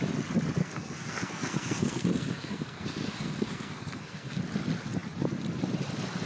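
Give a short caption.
Wind gusting on the microphone in uneven rumbling buffets, over small waves lapping against the rocks of the shoreline.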